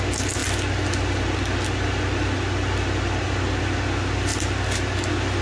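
Steady low hum, with a few faint crinkles from a small plastic bag of square resin diamond-painting drills being handled and squeezed.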